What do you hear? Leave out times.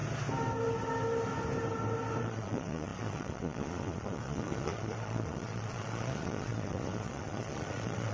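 Express passenger train running, its wheels rumbling and rattling steadily on the track, heard through an open coach window.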